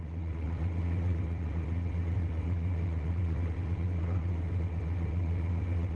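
Truck engine idling steadily, heard from inside the cab as a low, even hum.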